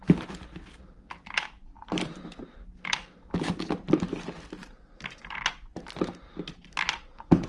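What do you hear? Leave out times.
.68 calibre rounds being dropped by hand into the loading port of an Umarex HDB 68 CO2 pistol, a string of irregular sharp clicks and clacks as the balls land against the plastic and each other, with some handling rustle between them.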